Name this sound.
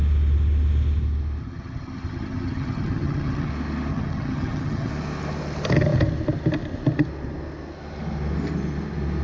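bulldozer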